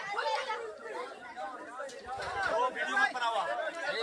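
A crowd of men talking over one another: many overlapping voices in a continuous chatter, with no single clear speaker.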